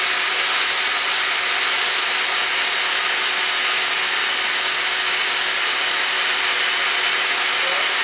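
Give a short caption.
Vacuum cleaner running steadily, its hose nozzle held against a cockatoo's feathers. A faint hum in the rush of air wavers and shifts slightly during the first two-thirds.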